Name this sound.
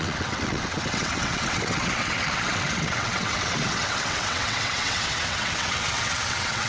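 locomotive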